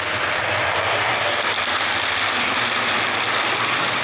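HO scale model train running along the track: a steady, faint rolling hiss from the locomotive's motor and the wheels on the rails, with a few light clicks.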